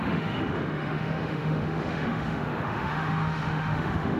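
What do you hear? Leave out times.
Forage harvester and tractor diesel engines working a silage field: a steady engine drone with a low hum.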